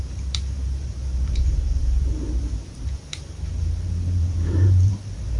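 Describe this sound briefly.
Dial of a small Master Lock combination padlock being turned back and forth with the shackle held under tension, giving faint, scattered clicks as it is worked through its gates to find the third number.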